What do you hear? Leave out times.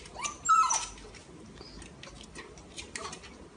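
Golden retriever puppy whimpering.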